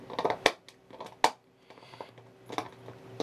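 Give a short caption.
A husky chewing on the cap and neck of a plastic soda bottle, working the cap off.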